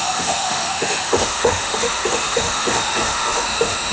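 Heat gun blowing with a steady hiss, drying the top edge of freshly applied window tint film on a car door glass. Faint soft scuffs of a towel-wrapped card pressed along the glass.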